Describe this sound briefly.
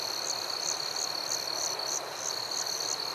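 Night chorus of calling frogs and insects.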